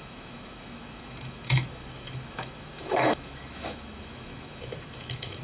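Small hand cutting tool clicking and snipping at the thin motor wires that come out of a scooter hub motor's hollow axle: one sharp click about one and a half seconds in, a short rasp a moment later, and a few faint ticks near the end.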